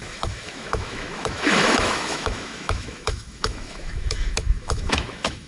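A fixed-blade knife chopping into the husk of a green coconut to open it: a steady series of sharp chops, about two a second, some fifteen strokes.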